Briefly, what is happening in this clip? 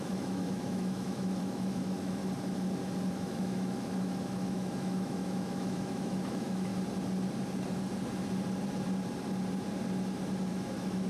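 A steady, unchanging low mechanical hum with a fainter fixed higher tone above it.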